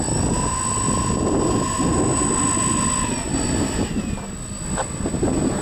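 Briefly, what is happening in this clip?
Radio-controlled Dynam Grand Cruiser (Cessna 310R) model's twin electric motors and propellers running at low throttle as it taxis.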